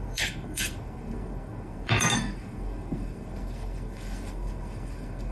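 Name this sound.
spoon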